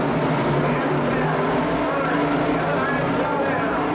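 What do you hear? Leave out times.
A field of IMCA modified dirt-track race cars running on the oval, a steady loud engine noise whose pitch rises and falls as the cars go through the turns.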